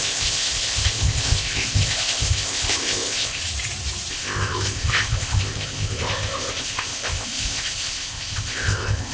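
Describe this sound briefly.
Hose jet of water spraying and splashing onto a wet concrete pen floor: a steady hiss, with a steady low rumble underneath.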